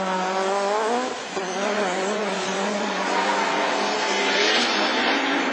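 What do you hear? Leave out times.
Rallycross cars' engines revving hard under acceleration.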